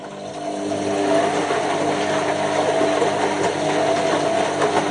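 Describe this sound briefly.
Beko WM5100S front-loading washing machine tumbling a wash: the drum motor hums steadily with laundry and water sloshing in the drum.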